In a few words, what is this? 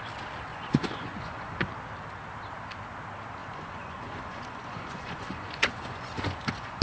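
horse hooves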